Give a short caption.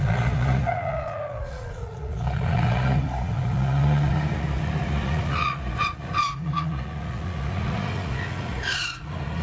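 Loaded six-wheel dump truck's diesel engine revving hard again and again, rising in pitch with each rev, as it tries to drive out of slippery mud. Several falling whistle-like sounds cut across it.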